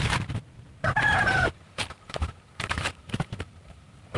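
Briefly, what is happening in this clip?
Scattered knocks, scrapes and rustling of soil, roots and dry leaf litter being worked by hand to dig out a wild sea hibiscus (waru) tree.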